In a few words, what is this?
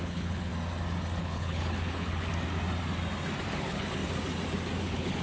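combine harvester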